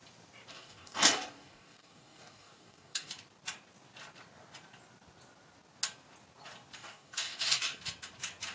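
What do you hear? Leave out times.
Metal clinking and clicking of bolts, washers and hand tools as sections of a steel hay ring are bolted together, coming in several quick runs of clicks.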